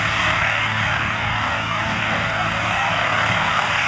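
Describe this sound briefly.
Single-engine propeller tow plane's engine running steadily as the plane taxis, with a thick propeller drone.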